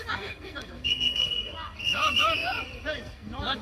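Voices of spectators and children at a youth soccer game, overlapping chatter and calls, with two held high-pitched cries about one and two seconds in.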